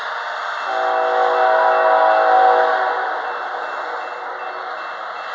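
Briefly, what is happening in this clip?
Air horn of an approaching BNSF GE ES44C4 diesel locomotive, several tones sounding together.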